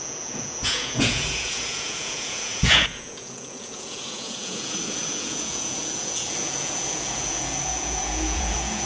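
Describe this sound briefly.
Automatic antiseptic filling and capping line running.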